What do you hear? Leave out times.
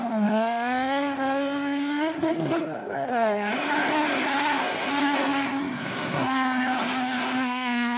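Competition cars on a closed mountain road, engines revving hard, the note climbing and dropping again and again as they accelerate, shift and lift for the bends, with tyre noise as they slide through the corners.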